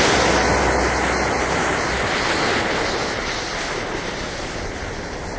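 Ocean surf, a steady rushing wash of waves that fades gradually.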